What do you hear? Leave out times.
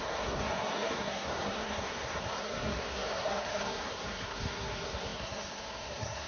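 An engine running steadily, its hum slowly growing fainter.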